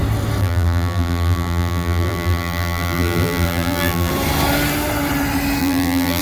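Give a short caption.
Radio-controlled speedboat's motor whining as the boat runs on the water, its pitch shifting several times as it is throttled up and down through turns.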